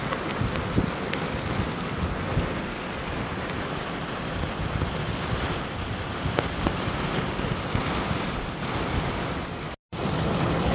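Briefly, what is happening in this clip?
Heavy thunderstorm rain pouring down steadily.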